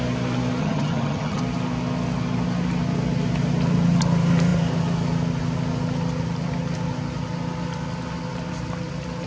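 A motor engine droning steadily, swelling louder about three to four seconds in and then slowly fading, with a few faint clicks.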